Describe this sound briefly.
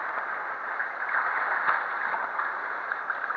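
Water splashing and lapping against an inflatable canoe, with scattered sharp knocks and taps.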